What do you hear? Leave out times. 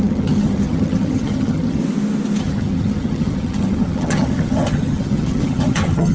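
Scattered light clicks, taps and rubbing as old MSD spark plug wires and their boots are worked loose and pulled off the plugs by hand.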